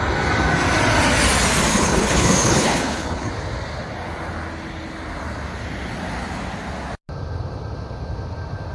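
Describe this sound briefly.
Boeing 737-700 jet airliner on final approach, passing low overhead.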